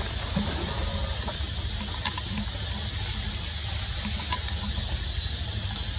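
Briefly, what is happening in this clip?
Insects buzzing steadily in a high pitch over a low rumble, with a couple of faint ticks.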